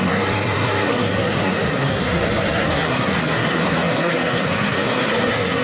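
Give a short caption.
Fire truck engine running steadily.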